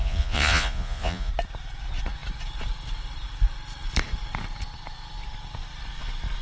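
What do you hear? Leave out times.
Boda-boda motorcycle riding over a rough dirt road, recorded on the bike: a steady low rumble of engine, wind and road noise with frequent sharp knocks and rattles as the bike jolts over bumps.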